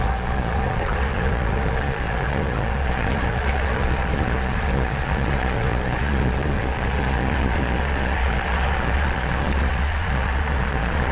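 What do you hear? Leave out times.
Road bike ridden at speed: steady, heavy wind rumble on the camera microphone, with a steady hum from the tyres and drivetrain.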